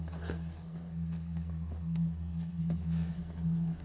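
A low, steady droning rumble with a slow pulse in it, the ominous sound bed of a horror film scene. Faint scuffs and rustles of people clambering over rock and through leaves sit on top of it.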